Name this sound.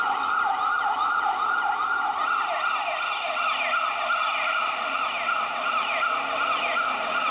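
siren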